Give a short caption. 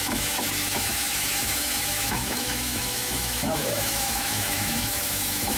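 Pork and carrot strips sizzling in hot oil in a metal pan, with a metal spatula scraping and knocking against the pan as they are stirred.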